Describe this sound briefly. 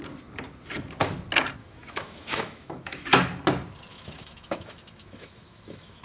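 Metal latch on a wooden door clacking and rattling as it is worked open, a run of sharp clicks and knocks.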